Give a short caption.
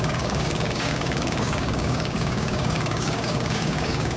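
Fishing boat's diesel engine running at a steady pitch, a low even hum.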